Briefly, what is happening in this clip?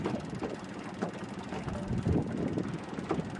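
Small boat's outboard motor idling as a faint steady hum, under irregular gusts of wind buffeting the microphone.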